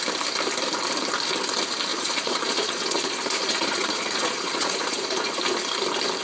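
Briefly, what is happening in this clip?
Thin stream from a kitchen faucet running at roughly 0.9 to 1 gallon a minute, splashing steadily into the water in a plastic bucket.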